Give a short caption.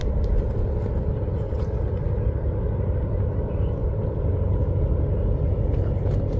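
Steady low outdoor rumble with a few faint clicks and taps scattered through it.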